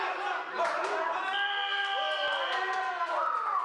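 Spectators shouting encouragement at a grappling match, several voices at once, with one voice holding a long drawn-out shout near the middle.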